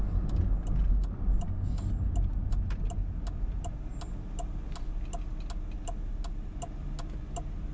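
A car's turn-signal indicator ticking about three times a second over the low rumble of the engine and road noise inside the cabin. The ticking stops with a louder click near the end.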